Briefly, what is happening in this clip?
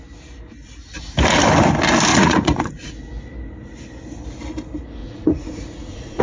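Plastic Littlest Pet Shop toy figures being rummaged through and handled, rustling and clattering, with scattered small clicks.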